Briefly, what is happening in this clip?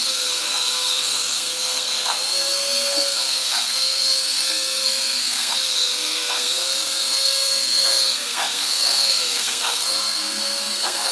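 Small electric motors and rotors of an Air Hogs Helix 360 remote-control flying toy, whining steadily, the pitch dipping and recovering several times.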